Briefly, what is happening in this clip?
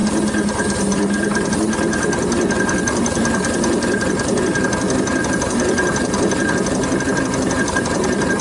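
Steam traction engine running, heard from on board: a steady, dense mechanical clatter of its gearing and motion over a continuous low hum.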